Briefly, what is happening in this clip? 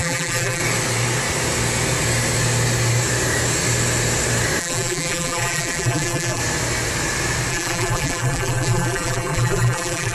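A fishing boat's engine running steadily at cruising speed: a constant low drone, with a rush of wind and water from the hull.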